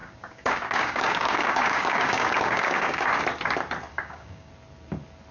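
A small audience applauding, starting abruptly about half a second in, lasting about three and a half seconds and tapering off.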